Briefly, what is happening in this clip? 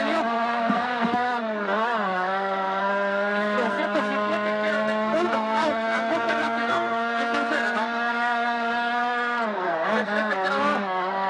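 Rally car engine at high, steady revs heard from inside the cabin at full speed on gravel.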